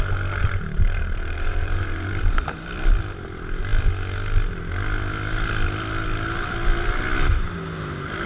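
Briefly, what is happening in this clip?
Kawasaki KLX110 pit bike's single-cylinder four-stroke engine revving up and dropping back over and over as it is ridden hard, with occasional knocks and clatter from the bike.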